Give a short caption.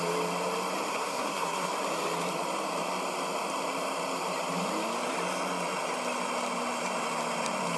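Steady background noise of vehicle engines and traffic.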